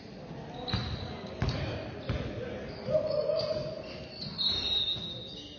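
A basketball bouncing on a gym floor: three dull thumps in the first half as it is dribbled. High short squeaks come about a second in and again near the end, over a murmur of voices in an echoing gym.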